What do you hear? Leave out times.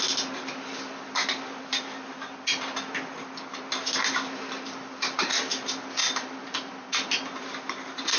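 Socket ratchet on an extension bar working car wheel nuts loose.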